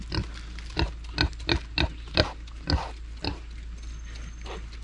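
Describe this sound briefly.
Pigs eating feed scattered on a concrete floor.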